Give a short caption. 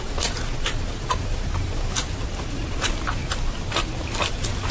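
Close-miked eating sounds: a person chewing and tearing fried green-pea kachori with spiced potato, a steady run of small sharp mouth clicks.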